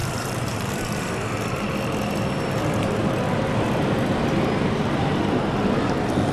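Steady engine-like running of a large-scale radio-controlled Volvo A40D articulated dump truck as it drives along, over the constant hubbub of a large exhibition hall.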